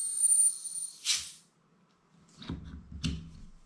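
High-pressure air hissing through a fill probe into an Edgun Leshiy 2's 350 cc, 300 bar carbon fiber bottle. It is a thin hiss with a steady high whistle that stops about half a second in. A short sharp burst of hiss follows as the fill line is bled, then a few clicks and knocks as the fill probe is pulled out of the rifle.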